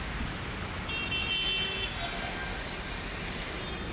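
Steady road-traffic rumble, with a vehicle horn sounding for about a second a little over a second in.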